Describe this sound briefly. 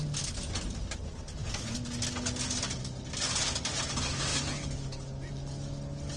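Rally car engine heard from inside the cabin on a gravel stage, its pitch stepping up and down several times as it is revved and shifted.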